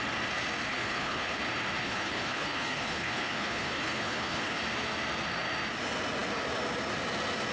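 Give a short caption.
The Boeing 747SP's Pratt & Whitney JT9D turbofan engines running at low ground thrust: a steady rush with several high, steady whining tones from the fans.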